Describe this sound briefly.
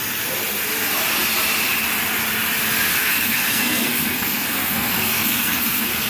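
CNC plasma cutter torch cutting carbon steel sheet at 63 A: a steady hiss of the plasma arc and its cutting air.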